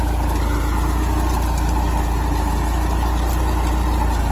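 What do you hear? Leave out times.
New Holland 3630 tractor's three-cylinder diesel engine running steadily under load as it pulls a reversible mouldboard plough through the soil.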